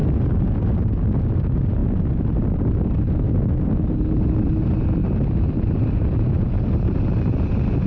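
Ariel Atom 4's turbocharged Honda 2.0-litre four-cylinder engine running under load at track speed, heard from the open cockpit with heavy wind noise on the microphone.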